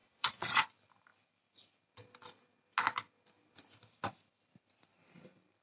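A handful of short scratchy, crackly handling sounds, the first about half a second in and the loudest, the rest spread over the next few seconds.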